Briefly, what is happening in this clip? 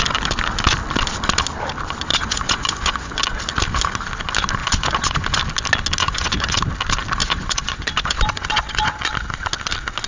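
Rapid, irregular knocks and rattles over a rubbing hiss from a small pet camera strapped to a Jack Russell terrier, jostling as the dog moves.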